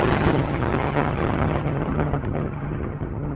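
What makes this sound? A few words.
thunder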